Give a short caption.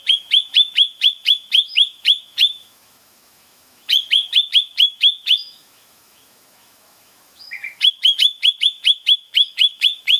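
Cucak ijo mini (small green leafbird) singing in four bouts.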